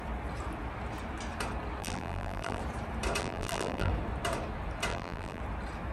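Irregular sharp clicks, about ten of them and unevenly spaced, over a steady low outdoor rumble.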